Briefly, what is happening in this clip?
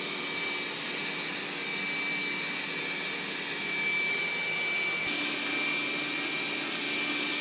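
Dreametech D10 Plus robot vacuum running over a rug, its suction motor giving a steady rushing noise with a constant high-pitched whine on top, while it picks up hair and sand debris.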